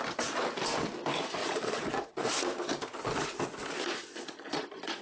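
Hands opening the flaps of a cardboard box and handling a plastic-bagged plastic miniature inside it: rustling with several sharp clicks and taps.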